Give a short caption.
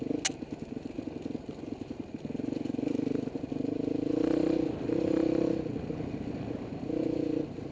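Dirt bike engine on a rocky trail, the throttle opening and closing in short bursts so the engine note swells and drops again and again.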